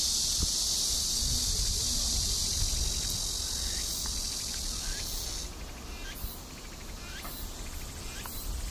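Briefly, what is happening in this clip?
Insects calling.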